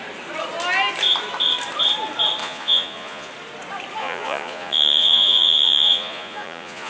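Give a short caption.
Referee's whistle starting a backstroke race: five short blasts.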